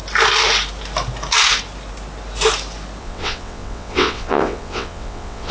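Toasted-bread bruschetta being bitten and chewed: a run of short, crisp crunches at uneven intervals, the loudest about one and a half seconds in.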